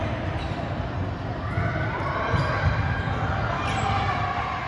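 Indoor volleyball play in a large echoing gym: a few thumps of the ball and players' voices calling, loudest about halfway through.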